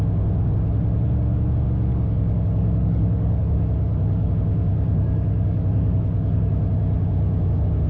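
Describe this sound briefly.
Dirt late model race car's V8 engine running loud at a nearly steady pitch.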